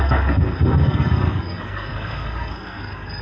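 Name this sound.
explosion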